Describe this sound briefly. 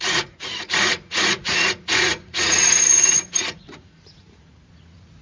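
Electric drill boring a larger hole through a thin steel underbody panel, enlarging a pilot hole.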